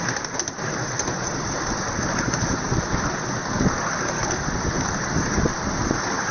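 Miniature railway carriage running along the track: a steady clattering noise of wheels on rails, with a few small knocks.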